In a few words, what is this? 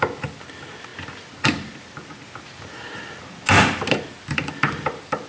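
transmission parts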